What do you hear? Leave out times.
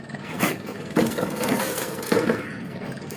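Scattered knocks and clinks of hand tools and metal parts being handled on an excavator's diesel engine, several irregular sharp strikes over a low rustling background.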